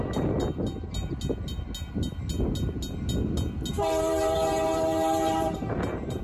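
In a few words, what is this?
train horn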